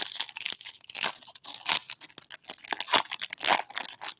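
Foil wrapper of a 2018 Topps Update jumbo pack of baseball cards being torn open and crinkled by hand: an irregular run of crackling and tearing.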